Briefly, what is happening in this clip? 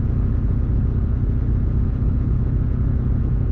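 Cabin drone of an Issoire APM 20 Lionceau light aircraft in flight: its Rotax 912 flat-four engine and propeller running steadily, heard from inside the cockpit.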